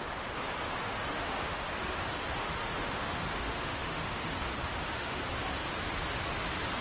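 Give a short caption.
Kuang Si waterfall's water pouring down in a steady, loud rush.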